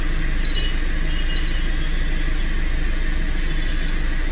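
Tata Nexon's 1.5-litre four-cylinder diesel engine idling steadily, heard from inside the cabin. Two short high beeps sound about a second apart near the start.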